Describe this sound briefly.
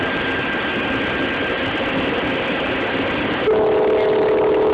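Steady noise of trains on the tracks.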